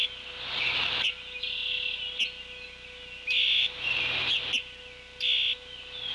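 Small birds in the surrounding woods calling over and over in short, high notes about once a second, with several sharp clicks standing out loudest. The perched bald eagle is silent.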